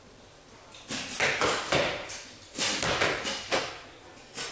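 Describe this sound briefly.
Many archers shooting bows at once.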